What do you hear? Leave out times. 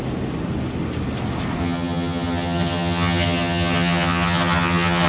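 Boeing 737 jet airliner on its landing roll along a flooded, rain-soaked runway: a steady engine drone.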